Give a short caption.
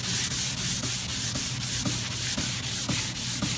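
A balled-up wad of wood shavings rubbed briskly back and forth over a hand-planed hardwood panel, burnishing the freshly planed surface.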